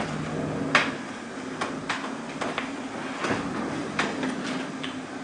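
Blue tit pecking at the wooden nest box's entrance hole: about ten sharp, irregular taps, the loudest about a second in. The pecking is the bird marking the nest.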